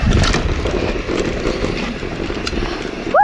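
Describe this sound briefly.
Helmet-camera audio of a mountain bike being ridden down a dirt and rock slope: a continuous rough rumble and rattle from the tyres and bike.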